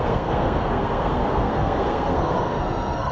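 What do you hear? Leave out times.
Airflow buffeting the open microphone of a camera on a paraglider in flight: a loud, steady wind rush, with a faint high whistle running over it.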